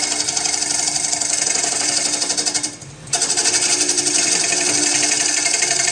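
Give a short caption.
Hollowing cutter scraping the inside of a spinning wooden hollow form on a lathe, played back sped up, which turns it into a rapid, high rattling chatter.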